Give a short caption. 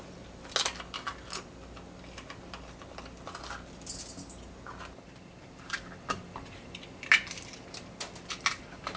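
Green peppers being cored by hand on a plastic cutting board: scattered light snaps, taps and clicks as stems are pulled out and peppers are set down.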